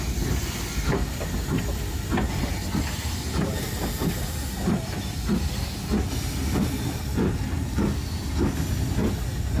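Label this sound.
steam locomotive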